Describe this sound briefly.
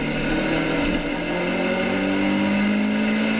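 BMW 2002 race car's four-cylinder engine heard from inside the stripped cabin at racing speed. The revs climb and drop sharply several times as the driver shifts gears and brakes into corners, short-shifting to spare an overheating engine.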